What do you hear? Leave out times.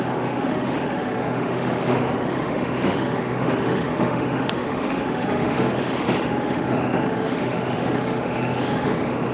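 Steady cabin noise heard from inside a moving road vehicle: a constant engine hum under road and tyre noise.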